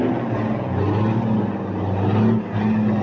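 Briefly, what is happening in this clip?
Heavy truck's diesel engine labouring under load as it drives through deep mud and floodwater, its revs rising and falling.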